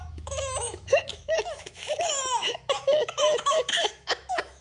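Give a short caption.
A baby laughing hard, in a quick run of short bursts of laughter one after another.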